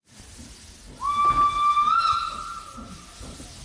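A steam locomotive's whistle gives one blast of about two seconds, starting just over a second in, its pitch stepping up slightly midway before it fades. It sounds over the steady running noise of the train.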